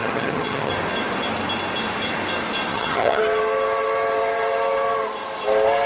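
New Zealand Railways J class 4-8-2 steam locomotive J 1234 running with a passenger train, with a steady rumble of exhaust and wheels. About halfway in, its chime whistle gives one long blast of about two seconds, then a short blast.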